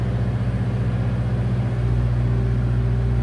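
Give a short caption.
New Holland LS160 skid steer's diesel engine running steadily at a constant speed as the loader works.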